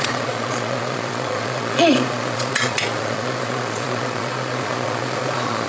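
A baby gives a short babbling vocal sound about two seconds in, followed by two sharp clicks or slaps close together just under a second later, over a steady low hum.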